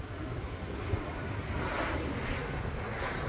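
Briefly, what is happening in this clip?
An airplane flying over.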